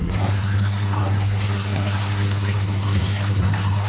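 Water trickling and dripping over a small decorative wooden water wheel, over a steady low hum.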